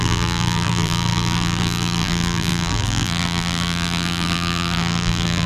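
Small scooter engine running at steady revs as the scooter climbs a rough dirt track, briefly dropping in pitch about two and a half seconds in before picking up again.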